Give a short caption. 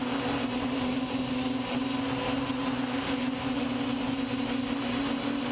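Electric motors and propellers of an FPV quadcopter, heard close up from its onboard camera.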